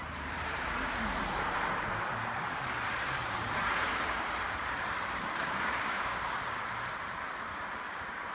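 Road traffic going by: the rushing noise of passing vehicles swells for a few seconds and eases off again, over a low rumble. There is a short click right at the start.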